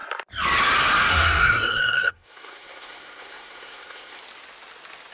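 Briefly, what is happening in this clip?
Brief voices.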